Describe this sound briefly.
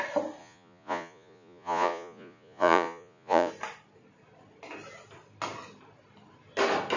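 A spatula scraping and knocking against a steel bowl as boiled potato is emptied into a pan: about a dozen irregular clinks and scrapes.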